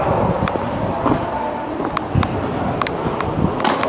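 Farm tractor engine running as the tractor passes close by, with scattered sharp clicks and one louder crack near the end.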